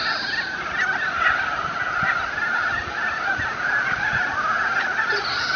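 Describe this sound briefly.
A breeding chorus of many Ezo brown frogs (Rana pirica): dense, overlapping short calls that never let up, almost bird-like in sound.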